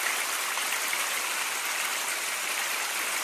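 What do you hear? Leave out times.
Small mountain stream spilling over a little waterfall among stones: a steady, even splashing rush of water, bright and hissy with little low rumble.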